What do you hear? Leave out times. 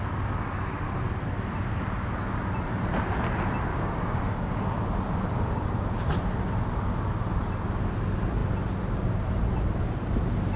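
Downtown street ambience: a steady hum of traffic and city noise.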